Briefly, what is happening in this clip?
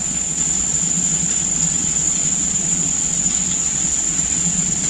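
Steady high-pitched chorus of insects, one unbroken trill.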